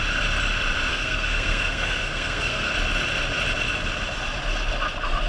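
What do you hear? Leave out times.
Go-kart engine running at racing speed, heard onboard through a helmet-mounted action camera as a steady high-pitched drone over wind rush. The note shifts briefly a few times as the kart goes through corners.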